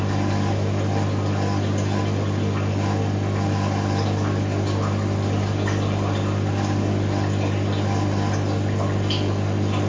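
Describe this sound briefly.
Aquarium filtration running: a steady low hum with faint trickling water and scattered small drips.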